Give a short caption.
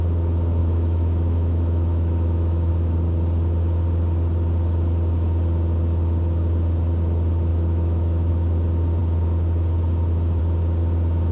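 Mooney M20E's four-cylinder Lycoming IO-360 engine and propeller droning steadily in flight, heard inside the cabin as a deep, even hum that does not change.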